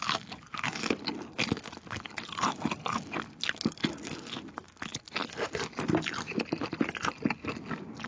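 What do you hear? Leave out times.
Close-miked crunching, biting and chewing of crispy fried chicken coated in spicy cheese powder, with many irregular crackles from the crust.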